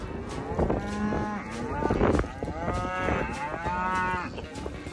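Penned black calves bawling: about four long, wavering moos follow one after another, some overlapping.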